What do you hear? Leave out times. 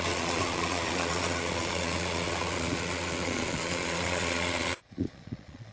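Kubota DC-105X combine harvester running under load while cutting and threshing rice: a loud, steady mechanical din over a constant low hum.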